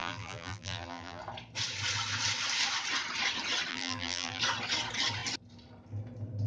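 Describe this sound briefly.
Kitchen tap running into a steel pot of chickpeas as they are rubbed and rinsed by hand, water splashing.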